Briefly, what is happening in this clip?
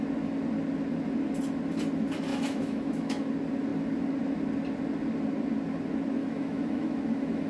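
TIG welding arc on aluminium struck in short bursts, a hissing crackle.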